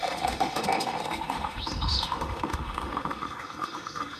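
Coffee poured in a steady stream into a tall stainless steel Stanley tumbler, the liquid filling the flask.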